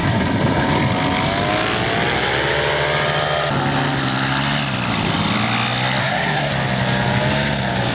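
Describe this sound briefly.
Paramotor engine and propeller running at flying power, its pitch sliding up and down again and again as the machine passes back and forth near the microphone.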